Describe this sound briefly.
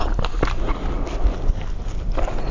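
Close-miked wet biting and chewing on a large blood sausage, with many short sharp clicks.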